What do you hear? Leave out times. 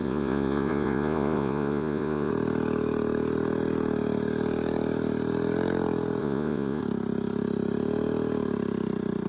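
Small single-cylinder four-stroke engine of a Honda step-through motorcycle running under load as it is ridden through deep mud.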